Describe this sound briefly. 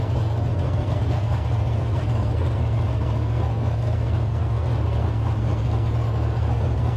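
Dirt late model race car's V8 engine heard from inside the cockpit.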